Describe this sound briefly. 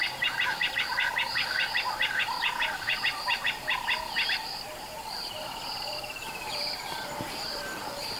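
Bush ambience of bird calls.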